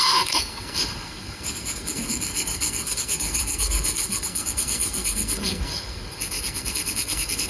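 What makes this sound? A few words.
pencil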